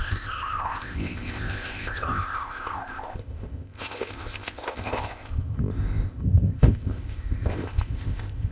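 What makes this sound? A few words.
kayak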